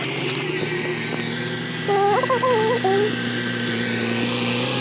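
Distant tractor engine running steadily as it works the field, a constant droning hum. About two seconds in, a short pitched call steps up and down in pitch for about a second.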